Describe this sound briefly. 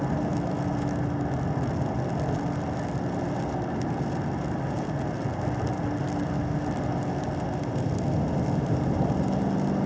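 2017 Camaro SS 1LE's 6.2-litre V8 running at mid revs under part throttle, heard from inside the cabin.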